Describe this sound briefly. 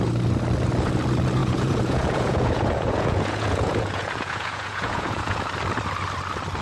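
Ural sidecar motorcycle's 650 cc flat-twin engine running steadily on the move, under heavy wind rush over the microphone.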